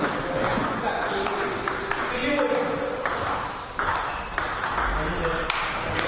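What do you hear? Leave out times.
Table tennis ball being struck back and forth in rallies.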